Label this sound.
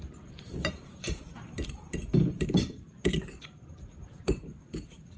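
fork on plate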